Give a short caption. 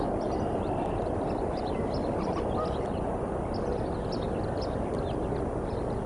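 Steady low outdoor rumble from a nest-cam microphone, with many short, faint high chirps of small birds scattered over it.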